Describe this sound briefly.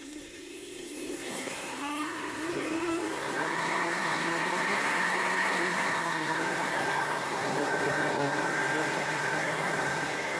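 Polymake 400 W electric air blower switched on at its lowest speed setting.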